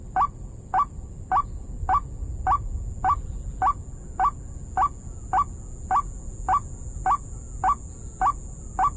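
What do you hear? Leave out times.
A water-bird lure call.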